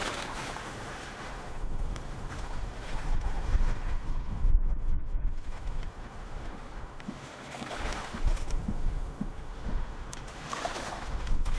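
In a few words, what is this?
lapping waves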